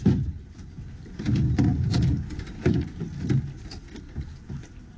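Wind buffeting a GoPro HERO7's microphone: irregular low rumbling gusts with scattered crackles, strongest around two seconds in.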